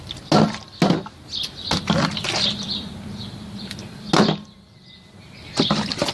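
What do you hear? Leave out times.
Plastic drink bottle being flipped and landing on wooden deck boards: a string of separate knocks and clatters, about ten of them with gaps between.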